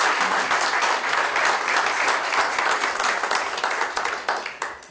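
A small audience applauding, a dense patter of hand claps that thins out and dies away near the end.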